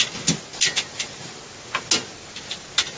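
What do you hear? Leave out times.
Metal bar clamps being handled and tightened on an MDF cabinet: irregular sharp clicks and knocks of metal on metal and on board.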